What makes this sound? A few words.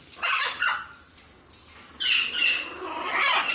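macaw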